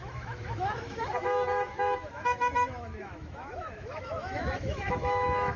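Car horn honking: a run of short honks from about one and a half seconds in, then a longer honk near the end, over people's raised voices in the street.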